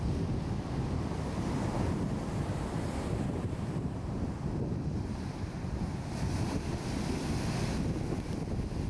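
Surf breaking and washing up a sandy beach, with wind buffeting the microphone as a heavy low rumble. The hiss of the wash swells around two and a half seconds in and again about six and a half to seven and a half seconds in.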